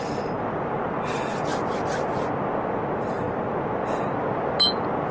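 A quiet, steady background hiss, with a few soft rustles of a coat about one and a half to two and a half seconds in and a single short, ringing clink near the end.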